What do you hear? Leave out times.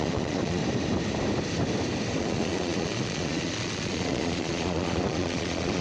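Motorcycle riding noise.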